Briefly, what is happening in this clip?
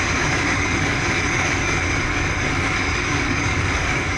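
Dirt bike engine running steadily while riding, with wind rush over it.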